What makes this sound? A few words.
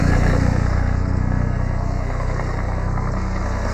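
diesel engine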